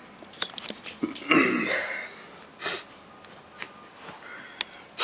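A person's breath and throat noises close to the microphone: a drawn-out breathy sound about a second in, and a short, sharp burst of breath near the end, which is the loudest thing heard. A few light clicks fall between them.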